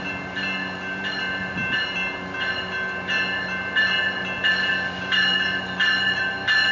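A railway warning bell ringing at a steady pace, about three strokes every two seconds, growing louder in the second half as the train comes up to the crossing, over the low steady hum of the approaching passenger train.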